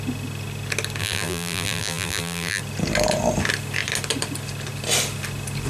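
Cat crunching dry treats: an irregular run of sharp, crisp crunches, with a brief rustle about two and a half seconds in.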